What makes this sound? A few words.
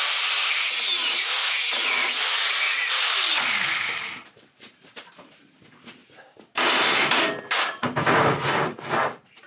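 angle grinder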